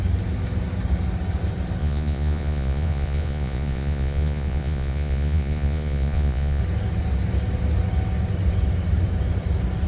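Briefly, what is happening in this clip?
Wind buffeting the microphone: a steady low rumble that rises and falls, with a faint steady hum underneath.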